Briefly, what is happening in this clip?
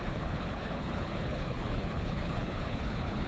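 Water rushing over a river weir: a steady, even rush of falling water that grows slowly louder.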